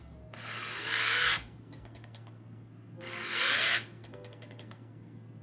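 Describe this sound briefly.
A combat robot's drive motors spin its raised wheels in five short bursts as the throttle stick is pushed forward and released; most bursts swell up as they start, with a whine that rises in pitch. This is a wheels-up trim test, checking whether the left and right motors start together.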